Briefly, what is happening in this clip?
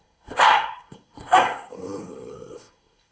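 French bulldog barking.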